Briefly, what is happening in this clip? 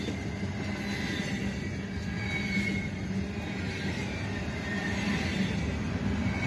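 Double-stack intermodal container well cars of a freight train rolling steadily past: a continuous rumble and rattle of steel wheels on rail, with a few brief high-pitched wheel squeals.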